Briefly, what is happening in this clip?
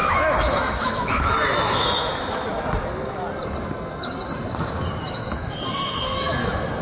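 Players' voices calling and talking in a large gym hall, with sharp smacks of a volleyball being struck.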